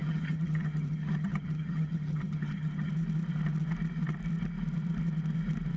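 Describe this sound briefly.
Steel runners of a Super DN iceboat rumbling over clear ice at speed: a loud, steady low hum with a rough noisy rush over it, unbroken throughout.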